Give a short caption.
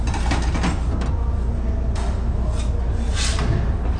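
Buffet kitchen clatter: a steady low hum with scattered short knocks and clinks of metal pizza trays and utensils on a stainless steel counter.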